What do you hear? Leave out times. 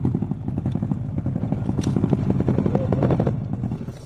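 Rally car engine idling steadily.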